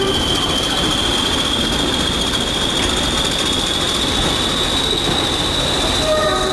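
Slow-moving train of passenger coaches with a continuous high-pitched wheel squeal that creeps slightly upward in pitch. A short two-note locomotive horn sounds at the start, rising from the lower note to the higher, and a brief horn note comes about six seconds in.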